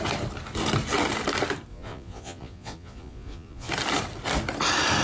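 Packaging being handled and torn open by hand: scattered rustles and small clicks, quieter in the middle, then a louder burst of crinkling near the end.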